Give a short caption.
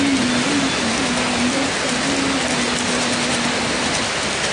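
Even outdoor hiss with a faint low tone that wavers in pitch and breaks off a few times.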